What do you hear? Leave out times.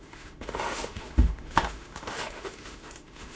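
Foil trading-card pack wrappers crinkling and tearing as a stack of packs is handled and opened, in short faint rustles with scattered light clicks.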